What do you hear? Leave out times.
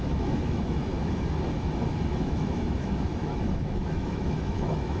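Loud, steady rumble and rush of LHB passenger coaches running past at speed on the adjacent track, at close range.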